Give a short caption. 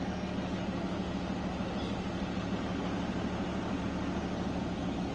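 Narrow-gauge Darjeeling Himalayan Railway diesel locomotive idling at a standstill, a steady low engine hum that holds an even pitch and level.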